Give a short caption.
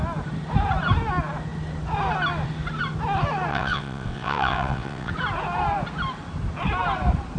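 A flock of great black-backed gulls calling continuously, many deep, falling calls overlapping one another.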